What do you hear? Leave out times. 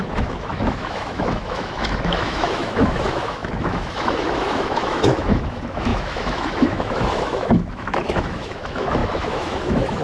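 Kayak paddles dipping and splashing in seawater in an uneven run of strokes, with water sloshing against the hull and a few louder splashes or knocks. Wind noise on the microphone runs underneath.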